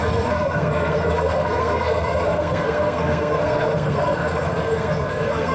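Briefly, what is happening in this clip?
Komatsu D61EX crawler bulldozer's diesel engine working steadily under load while the blade pushes a heap of soil and rock, with the running noise of its steel tracks.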